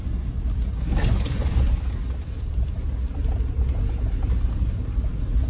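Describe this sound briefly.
Suzuki Jimny driving along a gravel forest track, heard from inside the cabin: a steady low rumble of engine and tyres on the loose surface.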